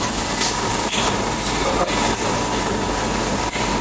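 Laser glass-cutting machine running with a steady hum and hiss and a faint high tone, as its gantry moves the cutting head across the glass sheet.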